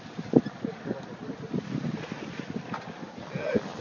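Wind buffeting the microphone aboard a sailboat under way, in irregular gusty thumps, the sharpest about half a second in.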